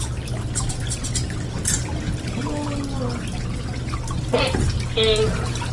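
Water dripping and trickling steadily over a low hum, with one sharp click about two seconds in.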